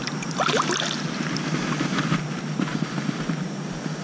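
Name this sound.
water splash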